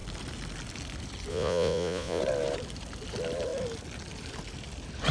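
A dog whining three times in short, wavering calls while play-fighting, with a sharp click near the end.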